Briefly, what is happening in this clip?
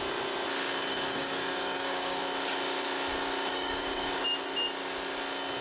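Portland 1750 electric pressure washer starting as the gun trigger is pulled.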